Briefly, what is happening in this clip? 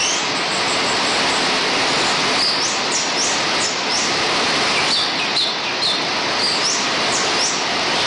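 Orange-headed thrush singing in its cage, short high chirping notes coming in clusters over a loud, steady rushing noise.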